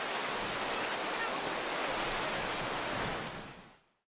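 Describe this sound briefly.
Sea waves washing in on a sandy beach, a steady rush of surf.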